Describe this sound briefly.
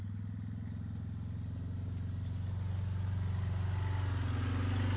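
ATV engine running steadily and growing louder as the quad approaches and pulls up close.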